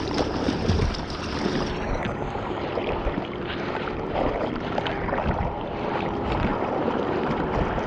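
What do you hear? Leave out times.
Sea water splashing and sloshing around the nose of a bodyboard as the rider paddles hard, arm strokes dipping in again and again, heard close up at the waterline.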